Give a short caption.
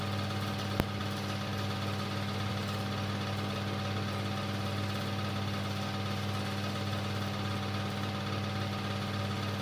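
Super 8 film projector running: a steady motor hum and whirr that does not change.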